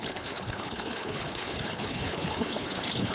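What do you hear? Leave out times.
Pedal go-kart coasting fast down a steep dirt and gravel track.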